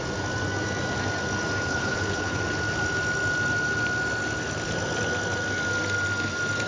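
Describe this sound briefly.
1:8 scale radio-controlled Liebherr crawler dozer running as it pushes soil: a steady high whine over a low, engine-like hum.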